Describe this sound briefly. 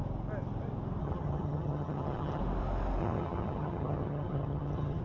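Roadside traffic: motorbikes and other vehicles running past on the road.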